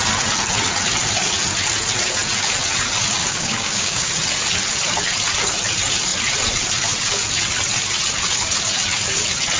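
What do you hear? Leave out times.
Small garden fish-pond waterfall: water spilling over a stone ledge into the pond, a steady, unchanging splash.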